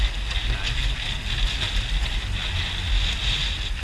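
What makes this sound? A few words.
wind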